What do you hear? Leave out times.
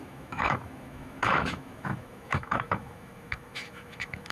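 A few sharp clicks and knocks.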